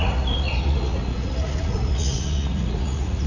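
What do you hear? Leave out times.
Small woodland birds singing, short thin whistled notes scattered through, over a steady low rumble.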